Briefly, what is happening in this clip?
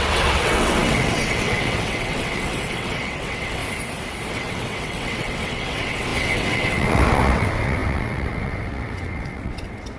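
JR West N700-5000 series Shinkansen passing at speed.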